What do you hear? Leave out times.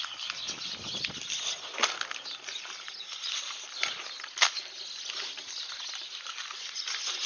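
Rustling and light crackling from someone walking among spruce trees and brushing through their branches.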